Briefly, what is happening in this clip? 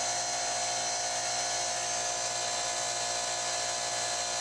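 Air-conditioning condensing unit running steadily: compressor and condenser fan give an even hum with a constant high whine.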